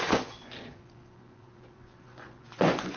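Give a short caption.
Cardboard box and packaging being handled.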